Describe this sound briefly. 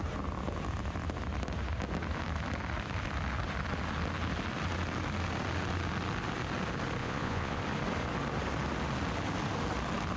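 Long strings of red firecrackers going off in a continuous, dense rapid crackle.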